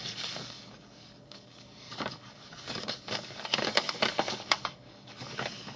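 Paper rustling and crinkling as sheets of paper ephemera are handled and sorted. A longer rustle at the start, then a run of small crackles and ticks in the middle.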